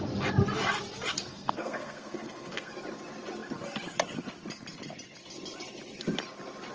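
Thin metal tool scraping loose moulding sand from the inside of a brake-drum sand casting mould: quick rhythmic scrapes for about two seconds over a low hum that stops, then quieter scattered scratching and a few light ticks.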